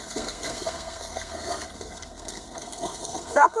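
Low, even background noise of an open yard, then near the end a woman calls out a dog's name once in a high voice that falls in pitch.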